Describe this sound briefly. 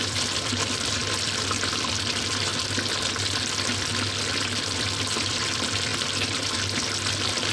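Chicken stew simmering in a metal pot on an induction cooktop: a steady sizzling and bubbling of the thick sauce, with a low steady hum underneath.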